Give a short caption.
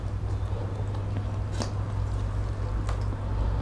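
Eating by hand: wet chewing and lip smacks, with short clicks as fingers squish and mix rice and fish curry on steel plates. A steady low hum runs underneath.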